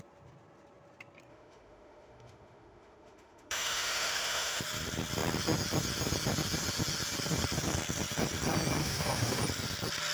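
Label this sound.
angle grinder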